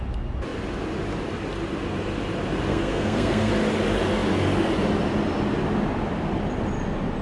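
Road traffic passing close: cars and a motor scooter go by, loudest about halfway through, while an Enviro 400H hybrid double-decker bus approaches. A steady hum holds under the traffic from about two and a half seconds in.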